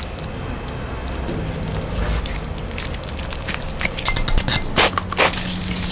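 Food-prep handling sounds: scattered clicks and knocks as gloved hands spread chimichurri with a metal spoon and roll raw flank steak on a cutting board. About four and a half seconds in there is a quick run of small metallic clinks, followed by two sharp knocks.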